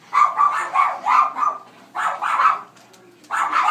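A dog barking repeatedly in quick runs of two to four short barks, with brief pauses between the runs.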